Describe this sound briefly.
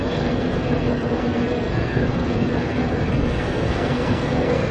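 Freight train of coal cars rolling steadily across a steel truss bridge: a continuous rumble of wheels on rail with a steady low hum running through it.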